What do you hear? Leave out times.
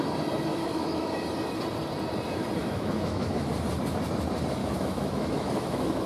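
Mixed freight train cars (boxcars, tank cars, covered hoppers) rolling past: a steady rumble of steel wheels on the rails.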